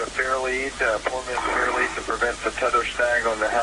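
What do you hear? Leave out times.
Men's voices over a narrow-band spacewalk radio link, talking in several stretches with short pauses, over a steady low hum.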